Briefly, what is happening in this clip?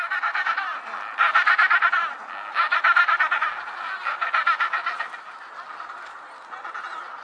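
African penguins braying.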